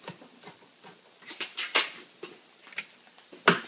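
Light clicks and ticks of a hand screwdriver turning a small screw as a tail light mounting screw is tightened, with a quick run of clicks about halfway through and one sharper click near the end.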